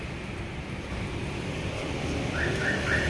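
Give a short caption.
Steady low rumble of a running car engine under an even background hiss.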